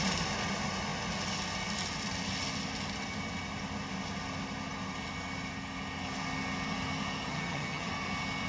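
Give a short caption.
New Holland CX6.90 combine harvester running under load while harvesting maize.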